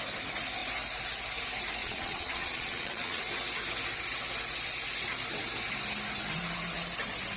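Cap assembly machine running: its vibratory bowl feeders and feed tracks make a steady, dense mechanical hiss over a low hum.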